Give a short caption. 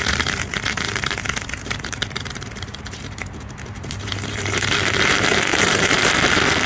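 Over-volted brushed blender motor running while its windings burn, a whine over a hiss of sparking at the commutator.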